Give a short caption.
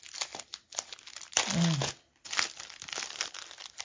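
Packaging crinkling and tearing in irregular crackles as a diamond painting kit is unwrapped by hand.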